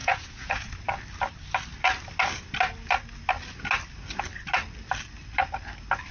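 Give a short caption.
Water buffalo feeding on water plants.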